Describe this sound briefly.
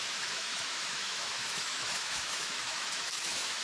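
Steady rush of a shallow stream running over rocks with a small waterfall. A few brief rustles and clicks break in.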